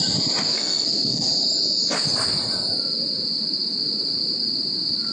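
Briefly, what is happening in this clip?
A steady, high-pitched insect chorus drones without a break over a low rumble, with a few sharp clicks now and then.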